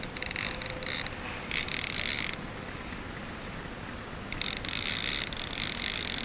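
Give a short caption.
Fishing reel buzzing in bursts with a fish on the line.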